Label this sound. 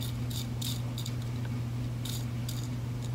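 nail crystals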